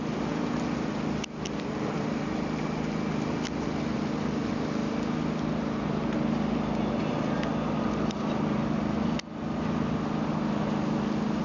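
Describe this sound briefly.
Steady low mechanical hum of city-centre traffic and machinery, broken by a few sharp clicks.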